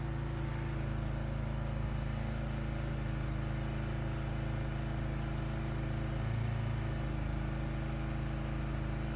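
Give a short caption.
Small gas engine of a Huskee log splitter running steadily, its note shifting a few times as the splitter works through rounds.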